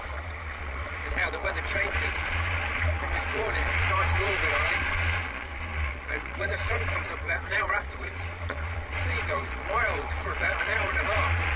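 A man talking over a steady low rumble of wind buffeting the microphone, out on a rough sea.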